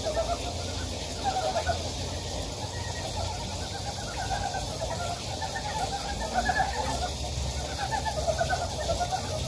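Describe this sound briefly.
A chorus of frogs croaking in a valley stream: many overlapping short calls, each a quick run of low clucks, one after another without a break, over a steady hiss. It is an early-spring breeding chorus.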